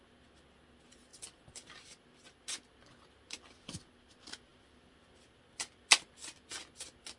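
Tarot deck being shuffled and handled: irregular soft flicks and snaps of the cards, the sharpest about five and a half seconds in.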